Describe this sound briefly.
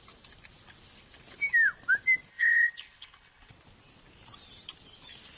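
Someone whistling: a few short notes, each dipping in pitch and rising back.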